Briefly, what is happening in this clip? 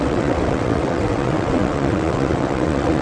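Long, deep metro escalator running: a steady, unbroken mechanical drone and rumble.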